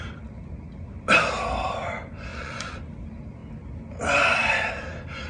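A man's heavy breathing from exertion during dumbbell goblet squats: a loud rushing breath followed by a softer one, twice, about three seconds apart.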